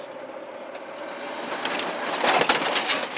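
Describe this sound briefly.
A Stryker Engineer Squad Vehicle's diesel engine runs as its mine plow pushes a wrecked car.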